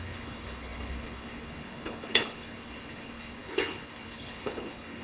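Steel cookware clinking and knocking: a sieve on a pot and a pressure cooker being handled on a gas stove. There are four sharp knocks, the loudest about two seconds in, over a steady low hum.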